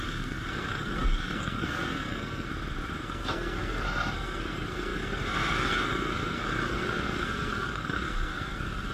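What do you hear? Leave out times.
Dirt bike engine running, heard from a camera mounted on the bike, as the bike pulls away and rides along a dirt course.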